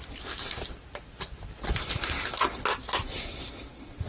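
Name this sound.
cloth rag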